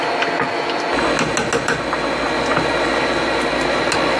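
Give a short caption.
Ingredients and utensils knocking against a ceramic pot of broth on an induction hob.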